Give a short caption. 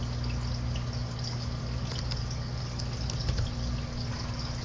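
Steady room tone of a screen-recording microphone: a low electrical hum under an even hiss, with a few faint clicks.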